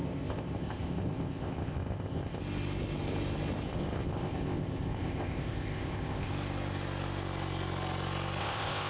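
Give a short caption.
Kubota's engine running at a steady speed as it drives along, its note holding even throughout.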